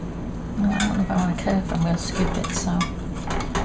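Kitchen utensils clinking and scraping against a glass casserole dish as a slotted spatula is worked into the baked casserole, with a sharp knock about a second in and scattered ticks after.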